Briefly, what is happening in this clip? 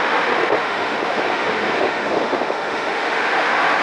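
Steady city traffic and road noise heard from a car driving slowly through city streets, with a few faint clicks.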